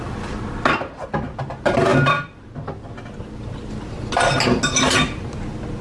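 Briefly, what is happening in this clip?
Kitchen utensils knocking and scraping against a stainless steel pot while cornbread batter is stirred.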